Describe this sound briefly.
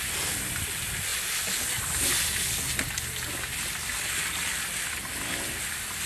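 Water from a garden hose spray nozzle hissing onto a freshly scaled barracuda on a fish-cleaning table, rinsing it off. The steady hiss swells and eases as the spray moves.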